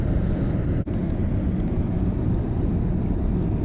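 Steady low rumble of wind buffeting the microphone outdoors, with a brief dropout about a second in.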